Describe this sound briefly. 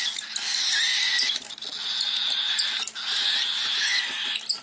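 Cockatiel chicks giving raspy, hissing food-begging calls as they are hand-fed, a continuous chattering.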